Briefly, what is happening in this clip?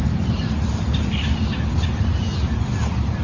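Outdoor ambience: a steady low rumble with scattered short, faint bird calls over it.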